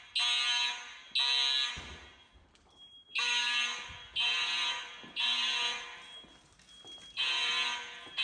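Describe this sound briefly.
Fire alarm horns sounding the temporal-three evacuation pattern: three short blasts, a pause.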